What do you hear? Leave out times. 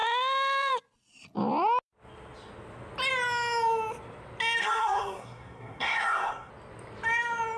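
Domestic cat meowing: a long meow that wavers in pitch.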